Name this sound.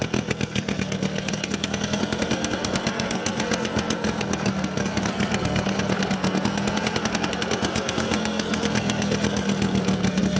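scooter engine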